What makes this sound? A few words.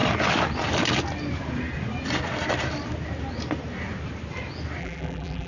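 plastic bag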